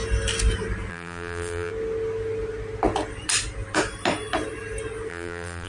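A few sharp clicks and light knocks, the loudest four coming about two and a half to four seconds in, as a plastic tub of fish and cookware are handled and set down on a glass-top gas stove. A faint steady hum runs underneath.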